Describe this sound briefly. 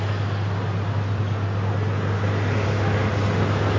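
A steady low drone, like a motor or engine running, over an even wash of street noise.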